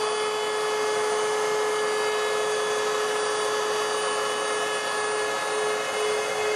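Handheld wood router running at steady speed with a constant high whine, its bit rounding off the edge of an MDF board to a small radius.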